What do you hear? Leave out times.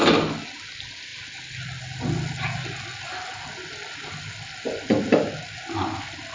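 Thick radish-tomato thokku simmering in a kadai: a steady faint sizzle with a few soft bubbling pops.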